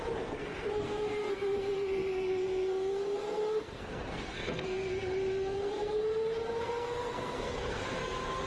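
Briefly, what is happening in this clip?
Electric go-kart motor whining at speed, its pitch climbing slowly as the kart accelerates and dropping quickly as it slows for the corners, several times over, over a rough rumble from the kart's tyres and chassis.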